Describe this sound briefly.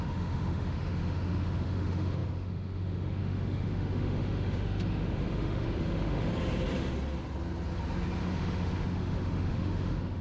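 Heavy-haul Western Star 4900SF semi running at highway speed under load.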